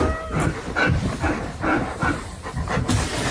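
A dog panting faintly, a few short breaths a second.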